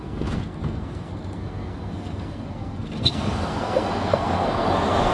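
Truck driving, heard from inside the cab: a steady engine and road rumble, with a rushing noise that swells and grows louder from a little past halfway.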